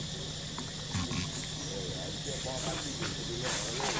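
Forest ambience: a steady high insect drone, with faint chirping calls or distant voices in the background. Short rustling hisses come about a second in and, louder, near the end.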